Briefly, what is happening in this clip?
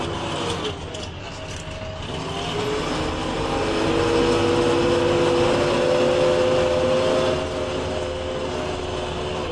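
JCB 3DX backhoe loader's diesel engine running while the machine drives, heard from inside the cab.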